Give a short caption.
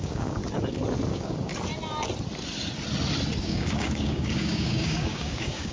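Background voices and outdoor ambience.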